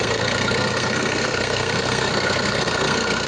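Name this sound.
tractor engine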